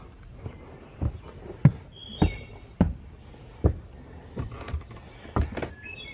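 A hiker's steady walking footsteps on a forest trail, a short thud with each step, with brief bird chirps twice.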